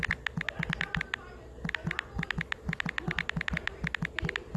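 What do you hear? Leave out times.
Typing on a smartphone's on-screen keyboard.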